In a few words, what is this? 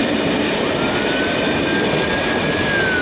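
freight train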